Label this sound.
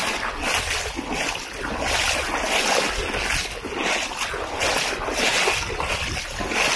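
footsteps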